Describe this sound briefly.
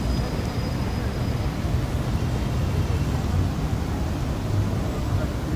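Outdoor city ambience.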